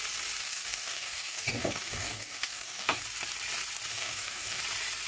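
Pieces of boiled chicken sizzling as they fry in a spoonful of oil in a pan, a steady hiss, with a couple of sharp knocks of a utensil against the pan about 1.5 and 3 seconds in.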